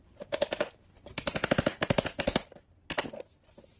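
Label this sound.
hammer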